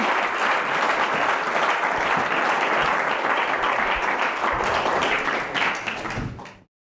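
Audience applauding: dense, steady clapping that fades out near the end and cuts off.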